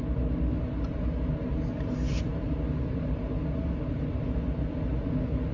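Steady low rumble and hum of a lab room's air handling, with a short soft hiss about two seconds in.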